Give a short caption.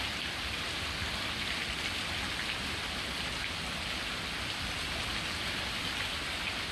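Heavy rain falling steadily: an even, dense hiss with scattered ticks of drops.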